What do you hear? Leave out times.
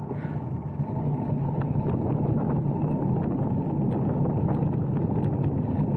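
Mountain-bike riding noise.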